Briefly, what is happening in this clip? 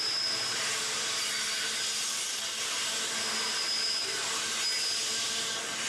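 A string of grain hopper wagons rolling past on steel wheels, a steady rumble and rattle.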